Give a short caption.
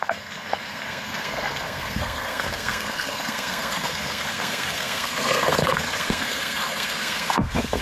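Shallow stream water rushing and splashing close by as a plastic bottle trap is held in the current.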